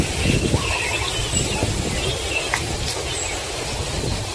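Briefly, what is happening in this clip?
Several birds chirping and calling.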